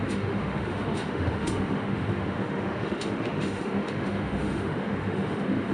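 Fingers squishing and mixing basmati rice with curry on a plate, with scattered small wet clicks, over a steady background hiss.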